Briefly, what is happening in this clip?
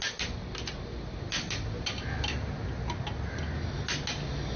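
Sharp metallic clicks and clinks, irregularly spaced, from a torque wrench and socket tightening the connecting-rod cap bolts of a Fiat 1.3 Multijet diesel engine.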